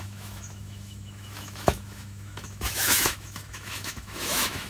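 Fabric of a Primos Double Bull pop-up ground blind rustling as a window panel and its mesh are handled, in two short swishes in the second half, after a couple of sharp clicks earlier, over a faint steady hum.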